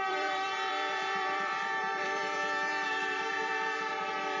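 Handheld air horns sounding in one long held blast: several steady tones at once, loud and unbroken throughout.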